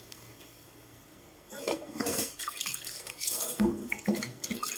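Water sloshing and splashing in a stainless steel bowl as hands stir soaked rau tiến vua (dried celtuce stem strips) and lift them into a metal colander. It is quieter for the first second and a half, then splashes irregularly, with a couple of louder knocks against the metal a little before the end.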